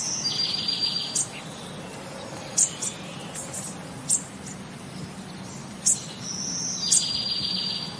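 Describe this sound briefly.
Birds chirping in short, sharp downward calls.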